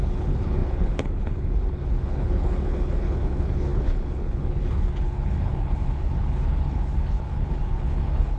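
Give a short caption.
Inside the cabin of a 1998 VW Jetta TDI cruising at about 2,000 rpm: steady low engine and road rumble from its 1.9-litre four-cylinder turbodiesel.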